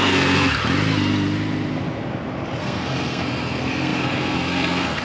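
Honda Rebel motorcycle's small parallel-twin engine running under way, high revs dropping briefly under a second in, then holding a steady note that grows fainter near the end.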